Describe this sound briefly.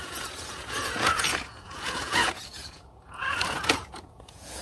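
Electric motor and geared drivetrain of a 1.9-scale RC rock crawler whining under load as it crawls up a steep rock step, the pitch wavering slightly with the throttle. Later the whine drops away and a few clusters of sharp scrapes and knocks follow.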